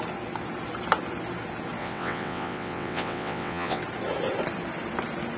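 A dog eating dry kibble from a stainless steel bowl: scattered crunching clicks, the sharpest about half a second in, over a steady hiss.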